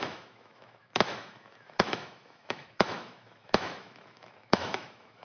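Aerial fireworks bursting overhead: about eight sharp bangs at uneven intervals, each trailing off in a fading echo.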